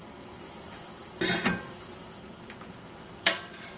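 Metal ladle clinking and scraping against a stainless sauté pan and roasting pan as sauce is spooned out: a short clatter about one and a half seconds in, then one sharp clink with a brief ring a couple of seconds later, the loudest sound.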